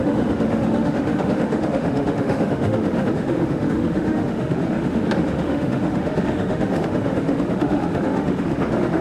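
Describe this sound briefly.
Roller coaster train being hauled up a tall lift hill by the lift chain: a steady mechanical clatter and rattle with a low hum.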